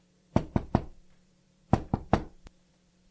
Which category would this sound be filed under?
Sound effects > Vehicles